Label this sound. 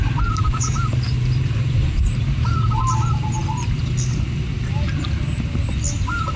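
bird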